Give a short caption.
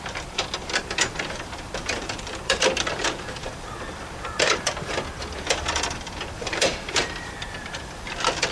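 Irregular clicks, taps and small scrapes of hand work on electrical wiring: wires, pliers and a plastic wire nut being handled and twisted at an electrical panel.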